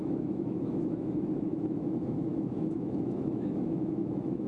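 Steady cabin noise of a Boeing 737-300 in flight, heard from inside the cabin: the constant drone of its CFM56-3 turbofan engines and the rushing airflow, heaviest in the low-middle range, with no change.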